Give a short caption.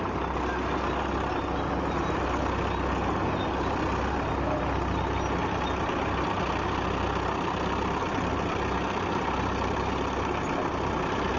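Several vintage Caterpillar diesel crawler tractors running steadily under load, one towing a scraper and others pushing soil with their blades.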